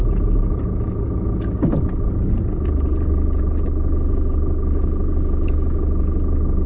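Car engine idling, heard from inside the cabin while the car waits at traffic lights: a steady low rumble that grows stronger about two and a half seconds in, with a thin steady whine over it. A short falling sound comes about one and a half seconds in.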